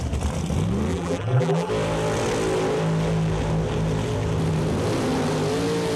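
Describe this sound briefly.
Nitrous Pro Mod drag cars' big-block V8 engines running loud through a burnout.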